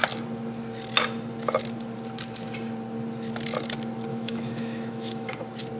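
A small knife cutting through a raw broccoli stem held in the hand, giving irregular short crisp snaps and crunches, with the cut pieces falling onto the broccoli in the casserole dish.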